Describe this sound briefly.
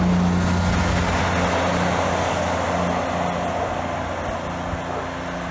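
Class 158 diesel multiple unit running past with its underfloor diesel engine hum and wheel rumble, fading slowly.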